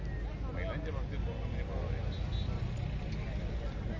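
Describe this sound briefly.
Men talking in a crowd, voices overlapping, over a steady low rumble.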